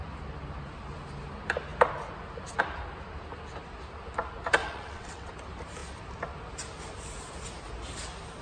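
A few sharp clicks and light knocks as parts are handled on the front of a Toyota 2JZ-GTE engine, the loudest about two seconds in and the last about four and a half seconds in, over a steady low hum.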